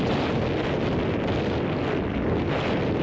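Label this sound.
motorcycle engine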